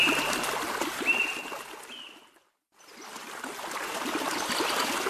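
Running water from a stream, with three short bird call notes, each rising quickly then holding one pitch. The sound fades out about halfway through, then the water fades back in after a brief silence.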